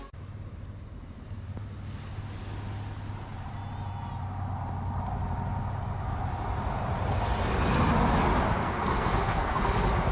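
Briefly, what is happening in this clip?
Diesel passenger trains running past on the seawall line: a Great Western Railway train's engine and wheel rumble swells.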